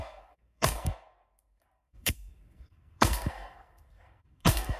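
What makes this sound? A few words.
pistol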